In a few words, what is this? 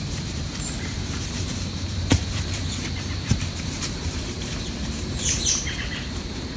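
outdoor ambience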